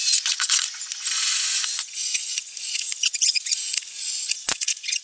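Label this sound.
drill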